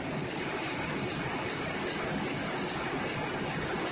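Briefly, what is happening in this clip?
KBA sheetfed offset printing press running at production speed: a loud, steady mechanical din with a strong hiss.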